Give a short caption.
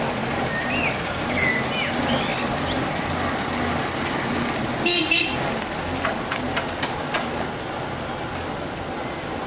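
Vintage vehicle engine running steadily.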